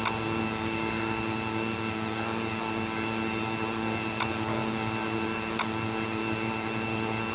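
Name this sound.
computer mouse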